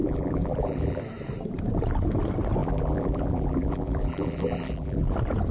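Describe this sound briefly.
Scuba diver breathing through a regulator underwater.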